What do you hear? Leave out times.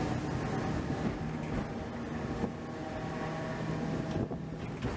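Vintage tramcar running on its rails, heard from inside the car: a steady hum from the motor and gears over wheel rumble.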